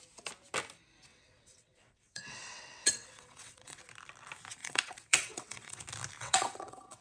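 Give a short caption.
Small plastic portion cups being handled and their plastic lids pressed on, with rustling and a series of sharp plastic clicks.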